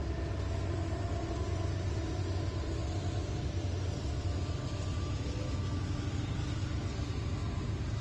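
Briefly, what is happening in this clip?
Union Pacific diesel locomotives hauling a freight train approach and pass.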